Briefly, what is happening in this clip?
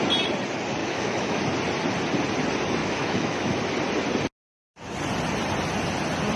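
Muddy floodwater rushing past as a steady, even noise.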